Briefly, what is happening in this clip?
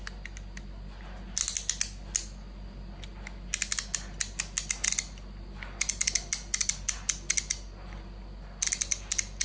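Craftsman ratcheting screwdriver's ratchet clicking as the bit holder is turned by hand, in four runs of rapid clicks.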